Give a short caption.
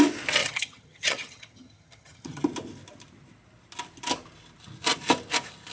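Handling noise: a series of clicks, knocks and rubbing as a plastic bilge pump and its corrugated hose are gripped, moved and set down on the floor of an aluminum boat.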